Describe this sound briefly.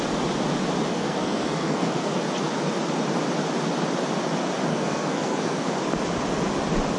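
Steady rush of a shallow creek running over a rocky riffle.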